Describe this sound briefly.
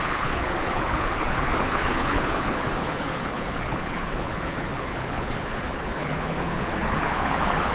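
Road traffic on a city street: cars passing.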